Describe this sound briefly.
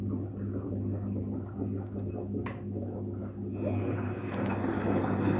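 Daewoo DWD-FT1013 washing machine running its air-bubble drum-clean cycle: water churning in the drum over a steady low machine hum.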